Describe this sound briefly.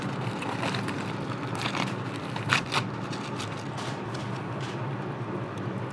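Steady low rushing of a gas griddle's burners running on high.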